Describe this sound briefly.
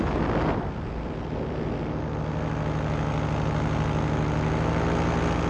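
Paramotor engine and propeller running in flight.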